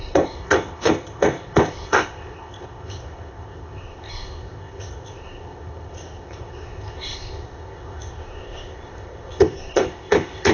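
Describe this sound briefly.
Hammer striking nails into treated-pine shed framing in runs of sharp, ringing blows with pauses between, the last run a steady quick series of strikes. Birds chirp faintly in the gaps.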